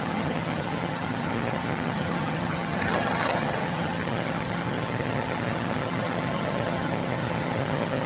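Steady workshop hum, with a short metallic knock and scrape about three seconds in as the stainless steel pump casing and its end cap are handled on a steel workbench.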